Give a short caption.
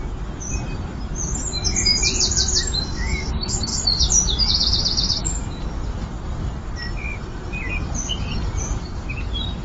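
Small songbirds singing.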